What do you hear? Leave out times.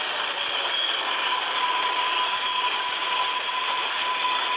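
Train running.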